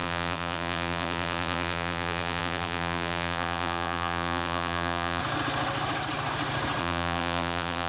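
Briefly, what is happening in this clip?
Diesel engine of a Kentavr MB 1010DE-6 walk-behind tractor running steadily while it pulls a shaker-type potato digger.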